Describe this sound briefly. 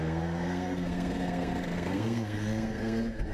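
Racing-tuned two-stroke Vespa scooter engine under way, its pitch climbing and dropping several times as it is revved through the gears and eased off.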